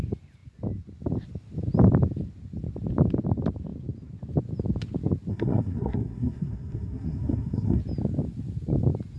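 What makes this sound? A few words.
wind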